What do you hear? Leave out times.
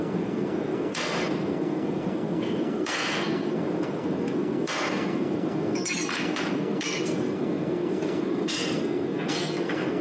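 Hammer blows on red-hot steel at the anvil while forging a dragon head: about two dozen sharp strikes at an irregular pace, some in quick pairs, over a loud steady rushing noise.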